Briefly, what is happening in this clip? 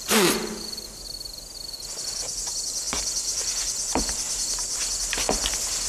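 Hushed pause on a theatre stage: a faint steady high hiss.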